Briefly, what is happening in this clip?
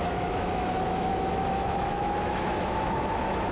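Go-kart engine running at racing speed, heard from on board over a dense low rumble of wind and chassis vibration.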